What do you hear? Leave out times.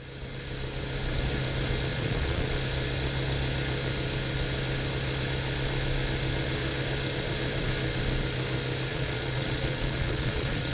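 Electric motors and propellers of a radio-controlled multicopter running steadily, heard up close from a camera on board the craft, with a constant high whine over a low hum.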